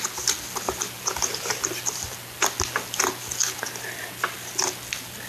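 Homemade slime being poked and pressed with fingers, giving soft, faint, irregular little pops and clicks.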